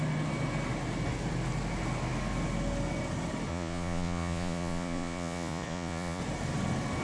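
CNC router axis drives (Nema 34 stepper motors with planetary gearboxes) whining steadily as the gantry traverses rapidly back to the zero point. The whine glides down in pitch as the machine slows and stops near the end.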